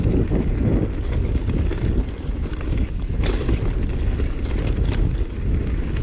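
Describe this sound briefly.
Mountain bike riding fast down a rocky trail: a continuous rattle and clatter of the bike over the rocks, with a few sharp knocks, under heavy wind buffeting on the microphone.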